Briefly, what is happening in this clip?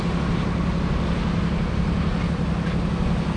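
Passenger boat's engine running steadily at cruising speed, heard on board: a constant low drone with a steady hum.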